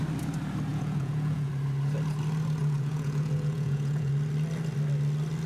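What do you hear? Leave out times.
Lamborghini Gallardo V10 engine revving and pulling away.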